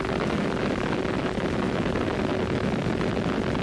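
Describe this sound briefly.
Roar of the Burya cruise missile's rocket boosters at launch.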